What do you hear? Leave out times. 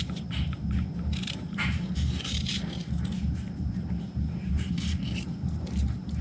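A paring knife cutting and coring a fresh apple.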